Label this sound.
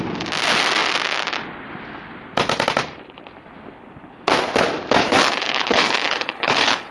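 firework cake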